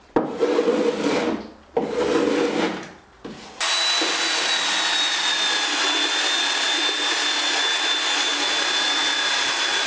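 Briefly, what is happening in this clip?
Three short rasping strokes of a spokeshave shaving a wooden kayak stem.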